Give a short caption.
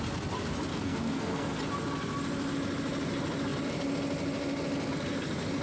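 Small tourist train's locomotive running under way, heard from its open cab: a steady engine drone mixed with wheel and rail noise.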